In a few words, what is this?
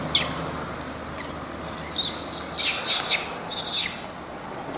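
vehicle engine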